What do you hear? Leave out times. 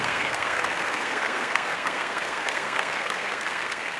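Audience applauding: many hands clapping together. It starts suddenly, holds steady.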